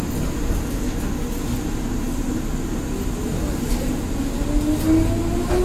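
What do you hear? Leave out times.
Meitetsu 6000 series electric train pulling away, heard on board.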